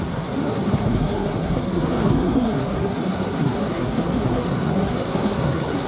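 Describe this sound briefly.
Hurricane wind and driving rain buffeting a vehicle, heard from inside the cabin as a steady rushing noise.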